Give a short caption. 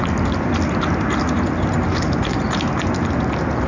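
Opossum eating yogurt.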